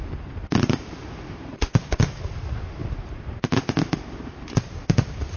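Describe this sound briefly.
Fireworks display.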